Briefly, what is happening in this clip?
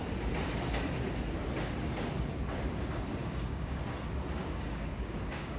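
New York City subway N train pulling in along the platform.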